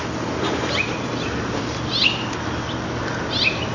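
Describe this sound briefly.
A squirrel scolding from a tree.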